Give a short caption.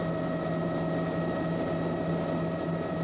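Bell JetRanger helicopter's Allison 250 turboshaft engine and rotor running steadily on the ground, heard from inside the cabin as a constant whine over a low hum.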